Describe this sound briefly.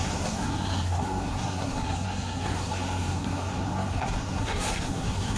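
Tracked excavator's diesel engine running steadily as its bucket breaks up a concrete building, with loud crunching and crashing of concrete and debris several times over the engine.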